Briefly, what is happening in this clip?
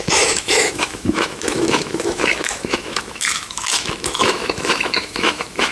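Close-up mouth sounds of eating: crunching and wet, smacking chewing of French fries and a cold-cut deli sandwich with lettuce, pickles and potato sticks.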